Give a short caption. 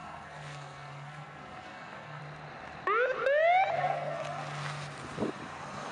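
Turbocharged Detroit Diesel two-stroke engine of a 1995 Spartan Gladiator fire truck running as the truck rolls out of the bay.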